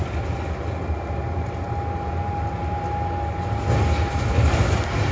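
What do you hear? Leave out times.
Interior ride noise of a New Flyer XD40 diesel city bus under way.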